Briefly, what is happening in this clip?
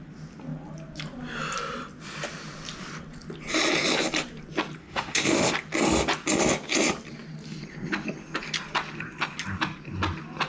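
A man slurping spicy seafood ramen noodles with chopsticks and chewing wetly. There are several long slurps.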